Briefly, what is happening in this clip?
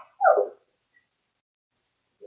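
Dry-erase marker squeaking on a whiteboard as letters are written.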